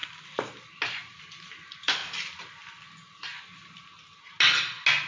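Metal spoon scraping and clinking against a stainless-steel bowl while stirring a thick dal-and-onion batter: a run of sharp clinks, the two loudest near the end.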